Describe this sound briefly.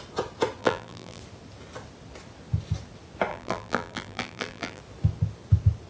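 Foam sponge dauber tapped on an ink pad and dabbed along the edges of a cardstock panel.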